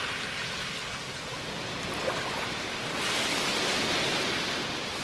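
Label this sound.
sea waves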